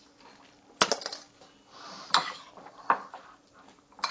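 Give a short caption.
Metal spoon clinking and scraping in a small ceramic bowl as cooked rice is scooped in and stirred; about nine sharp, separate clinks with soft scraping between them.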